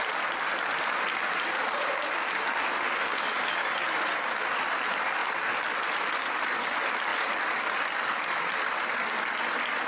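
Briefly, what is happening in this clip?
Audience applauding steadily, dense even clapping with no break.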